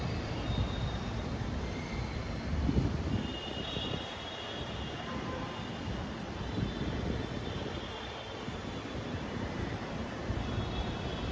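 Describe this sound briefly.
Ahmedabad Metro train running on the track: a steady rumble with thin, high wheel squeals coming and going.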